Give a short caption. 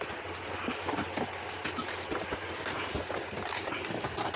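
Light, irregular clicks and taps on a freshly laid porcelain tile floor.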